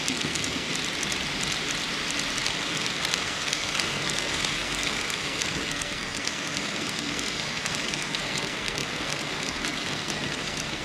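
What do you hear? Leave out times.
N-scale model freight train running past: a steady rattling hiss of small metal wheels on the track.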